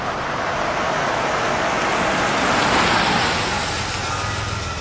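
A Subaru SUV rolling slowly over pavement: tyre noise with a low engine hum. The hum becomes steadier and stronger near the end as the car pulls up.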